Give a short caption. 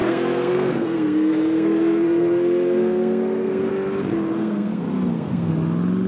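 Chevrolet Camaro SS race car's V8 engine at high revs, its pitch climbing through the gears, falling on downshifts and sweeping past on pass-bys.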